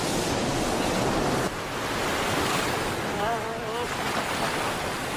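Ocean surf washing steadily onto a beach, with a short wavering call from a black-backed jackal about three and a half seconds in.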